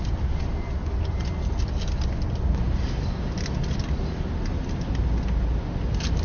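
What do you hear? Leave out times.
A steady low rumble.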